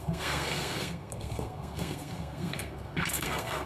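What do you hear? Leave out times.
Small electric motor and plastic gearbox of a remote-control praying mantis toy whirring in short bursts as it is switched on and off.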